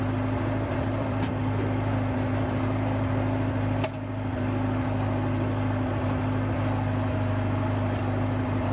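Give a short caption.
Engine of a limited access drill rig running steadily, heard loud and close from on the rig.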